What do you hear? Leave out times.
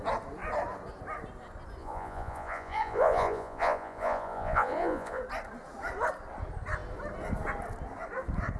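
A dog barking and yipping in repeated short bursts during an agility run, with voices in the background.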